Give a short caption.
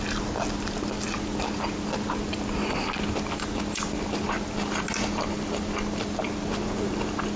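Close-miked chewing of a shrimp and lettuce fresh spring roll: crisp lettuce crunching and wet mouth clicks, coming irregularly. A steady low hum runs underneath.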